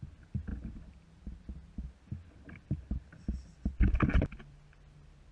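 Small waves slapping against a kayak hull close to the microphone, in irregular low thumps and knocks, with a louder burst of knocks about four seconds in; a faint steady low hum follows.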